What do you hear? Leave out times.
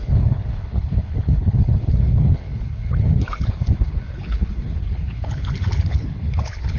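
Wind buffeting the microphone in a gusting low rumble, with a few brief splashes from a hooked trout thrashing at the surface as it is played to the shore and netted.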